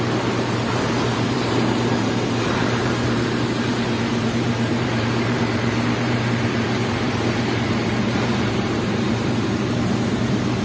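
Steady whir of cooling fans and running laser cladding equipment, with a low, constant hum underneath.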